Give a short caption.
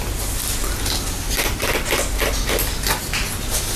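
Over-ear wireless headphones (Fresh 'n Rebel Clam ANC) being handled and fitted over the ears: faint rustling with scattered light clicks and ticks.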